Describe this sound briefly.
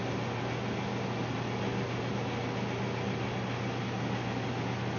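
Hydraulic press brake running with a steady hum while sheet steel is bent and handled, with a few sharp knocks of the steel against the machine and tooling.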